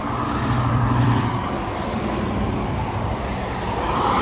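A motor vehicle going by on a nearby road: a low engine hum that is strongest about a second in, then fades, and a rush of road noise that rises near the end.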